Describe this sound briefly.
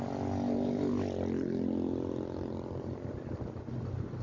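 Motorcycle engine running steadily at road speed on a mountain road.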